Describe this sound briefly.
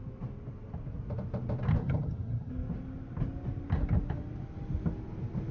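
JR East 211 series electric train heard from inside the car as it gathers speed: motor and gear whine rising steadily in pitch over the running rumble.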